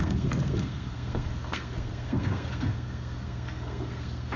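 Baby potatoes tipped from a plastic colander into a pot of broth: a burst of plops and knocks at the start, then a few scattered knocks over the next three seconds, leaving a low steady hum.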